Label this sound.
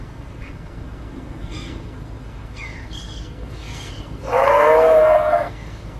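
animal call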